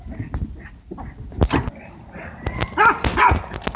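A dog yipping and barking in several short calls in the second half, among sharp clicks and knocks.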